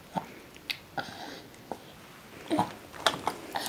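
A toddler chewing slices of pepino melon: faint, wet mouth clicks and lip smacks, coming more often near the end.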